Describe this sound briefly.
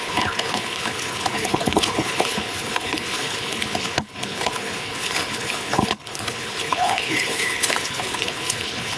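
Outdoor ambience of irregular crackling clicks and rustles over a faint steady hum.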